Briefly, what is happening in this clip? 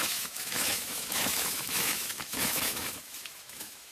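Woven plastic sack rustling and crinkling as it is handled and ears of corn in their husks are dropped into it.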